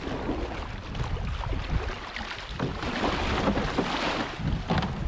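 Water rushing over a shallow river riffle, with wind buffeting the microphone and a canoe paddle splashing now and then.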